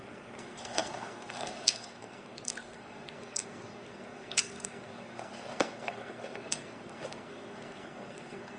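A person eating a seafood boil close to the microphone: a string of sharp, wet clicks and smacks about a second apart, over a steady low hiss.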